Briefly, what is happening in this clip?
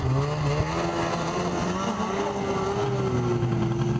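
Snowmobile engine running hard at high revs as the sled skims across open water.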